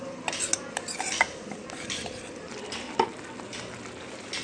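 Steel spoon stirring and scraping a thick paste in a stainless-steel pot, with irregular metal-on-metal clinks. The sharpest clink comes a little past two and a half seconds in.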